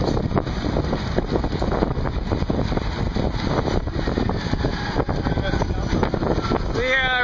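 Wind buffeting the microphone and road rumble from a moving pedicab, a loud, steady rushing noise. A voice starts just before the end.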